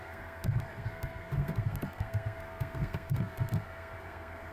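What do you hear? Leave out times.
Computer keyboard keystrokes, typed in short irregular bursts, over a steady faint hum.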